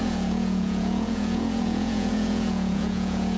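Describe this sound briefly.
Polaris Sportsman ATV's twin-cylinder engine running under load on a trail ride, its pitch rising and falling as the throttle is worked.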